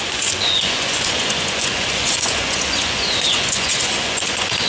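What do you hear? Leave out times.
Split bamboo strips clicking and clattering as they are handled and woven into a mat.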